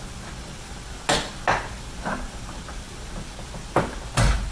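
Small metal parts knocking against an aluminium CNC router frame as it is assembled by hand: two sharp clicks about a second in, then two more near the end, the last with a dull thump.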